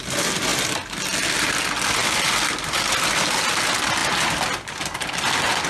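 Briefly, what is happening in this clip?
Crinkling and rustling of packaging as someone rummages for small items.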